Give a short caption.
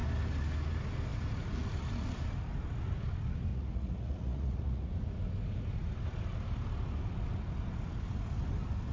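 Utility cart driving over muddy ground, a broad hiss of tyres and motor over a low hum.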